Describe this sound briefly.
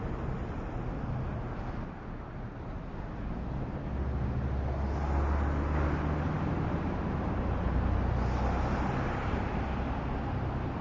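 Road traffic noise.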